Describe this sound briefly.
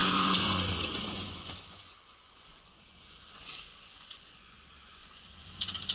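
Rock-crawling buggy's engine working as it climbs a rocky slope, running steadily under load with throttle surges.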